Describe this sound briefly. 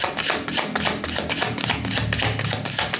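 A deck of tarot cards being shuffled by hand, the card edges clicking rapidly.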